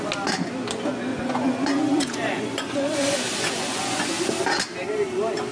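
Water hitting a hot flat-top griddle, hissing and sizzling around razor clams, with many sharp metallic clicks. The hiss surges much louder for over a second about three seconds in. It ends with a sharp clack about five seconds in as a steel dome cover goes down over the clams to steam them.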